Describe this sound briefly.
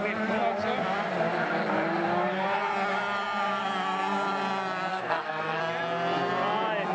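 Several 125-class crosskart engines racing, their pitch climbing and dropping as they rev through the corners, over a steady low drone.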